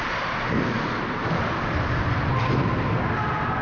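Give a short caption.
Hockey rink game ambience.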